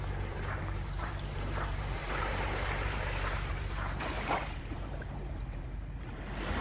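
Soft wash of water lapping over a low steady hum, with a few faint taps.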